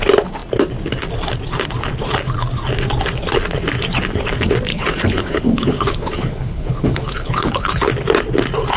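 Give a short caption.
Close-up eating sounds: crisp crunching bites into brittle pieces of baked clay pot and slate dipped in a soft paste, with chewing and wet mouth sounds between bites.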